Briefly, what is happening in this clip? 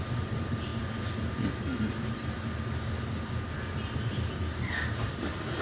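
Metra Rock Island commuter train running, heard from inside the passenger car: a steady low rumble with a faint steady high whine, and a few short sharp sounds now and then.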